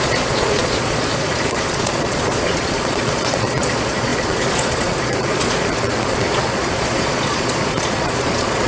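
Thick, hot strawberry jam being stirred with a silicone spoon in a stainless steel pot as sugar is worked in: a steady wet churning with a few small clicks, the sharpest about one and a half seconds in.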